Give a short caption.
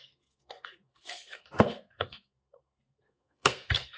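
Unboxing sounds: crisp clicks, snaps and scrapes as the charger's white box is opened, its lid lifted off and the Samsung travel adapter taken out of its moulded tray. The clicks come in quick clusters, with a few lone ticks and short pauses between them.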